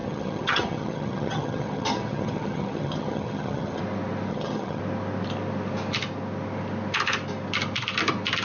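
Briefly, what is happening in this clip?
Computer keyboard clicking: a few scattered keystrokes.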